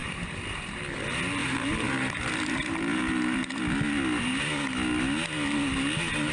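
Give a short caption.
KTM motocross bike's engine ridden hard, its pitch rising and falling with the throttle and dropping back briefly a few times, over a steady rush of wind noise.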